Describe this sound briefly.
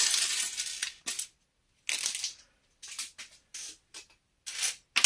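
Small plastic Lego pieces clattering as a bag of them is tipped out onto a tabletop and stirred around by hand.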